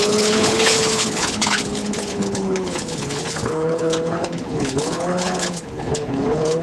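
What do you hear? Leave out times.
Rally car engine heard inside the cabin, held at high revs on a gravel stage.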